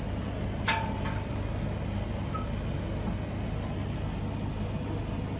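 Steady low background rumble with a constant hum, and a single sharp click followed by a short ringing tone about a second in.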